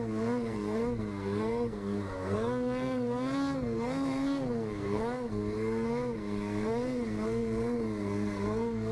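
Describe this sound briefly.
Lynx Boondocker snowmobile's two-stroke engine revving up and down continuously under throttle as it is ridden through deep powder.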